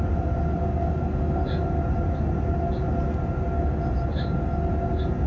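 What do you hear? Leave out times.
Freight train running at steady speed, heard inside the locomotive cab: an even low rumble of wheels on rail with a constant hum of a few held tones.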